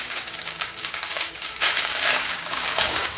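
Crinkly plastic candy wrapper being handled and worked at by fingers to get it open, a dense run of crackling that is loudest about one and a half to two and a half seconds in.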